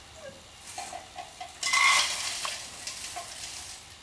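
Dry cereal poured from a glass bowl into a measuring cup: a short rattling rush about two seconds in, with a light clink of glass.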